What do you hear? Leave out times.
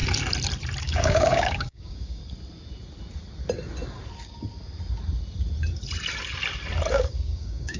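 Milk poured from a steel pot into an aluminium kadhai.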